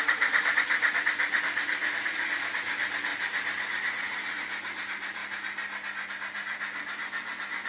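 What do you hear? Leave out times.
HO-scale model trains running on the layout's track: a steady, fast rattle of small wheels on the rails over a low hum. It is loudest as a passenger train passes close by.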